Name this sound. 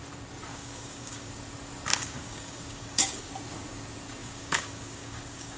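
handling noise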